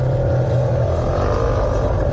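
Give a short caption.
Engine of an off-road vehicle running steadily as it drives, a loud continuous low drone heard from a camera mounted on the vehicle.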